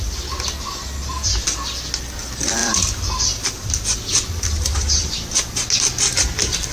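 Utility knife blade scoring and cutting into a thin aluminium drink can: a run of small, irregular scratches and clicks as the metal is worked open.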